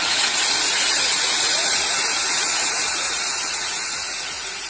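A steady hiss with faint voices in the background, fading away near the end.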